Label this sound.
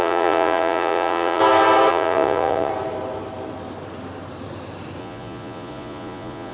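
train horn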